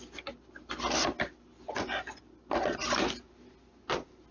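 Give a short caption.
Handling noises from a DVD case: several short rubbing and clattering sounds as it is moved about and handled.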